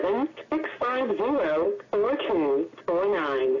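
Recorded automated voice of a jail's inmate phone system reading its call-setup prompt, heard over a telephone line with the thin, narrow sound of a phone.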